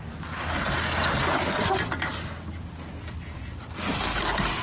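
Large round metal roasting tray scraping over the floor of a brick oven as it is dragged out in two pulls, the second starting about four seconds in.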